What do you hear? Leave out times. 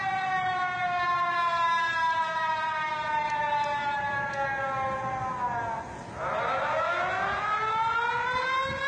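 Outdoor public warning siren wailing through two cycles.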